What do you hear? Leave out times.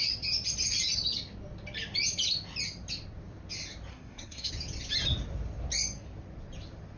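Hill myna chicks giving short, harsh, hissy squawks on and off.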